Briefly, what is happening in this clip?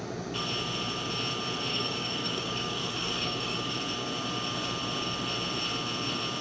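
An electric blower motor runs with a steady high whine and a rush of air.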